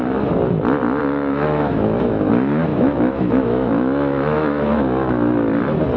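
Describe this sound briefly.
Enduro motorcycle engine heard up close from the bike, its pitch rising and falling over and over as the throttle is worked on and off.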